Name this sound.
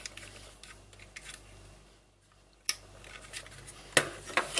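object handling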